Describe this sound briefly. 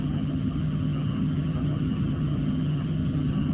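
Steady high-pitched insect trilling, as a continuous chorus, over a constant low rumble of wind and surf.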